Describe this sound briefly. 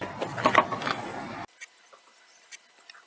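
Wooden floorboards knocking and scraping against each other and the timber frame as they are set down and pushed together.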